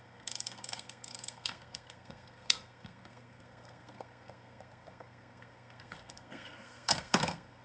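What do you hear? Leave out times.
Hand socket ratchet clicking in short, irregular runs while a brake pad pin is tightened into a rear brake caliper, with a few sharp metal clicks and knocks from handling the tool and part.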